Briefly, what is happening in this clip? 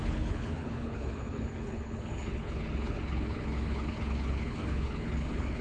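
Scania N310UA city bus with a ZF Ecomat automatic gearbox, heard from inside the passenger cabin: the engine and drivetrain run steadily as the bus travels, with a low rumble throughout.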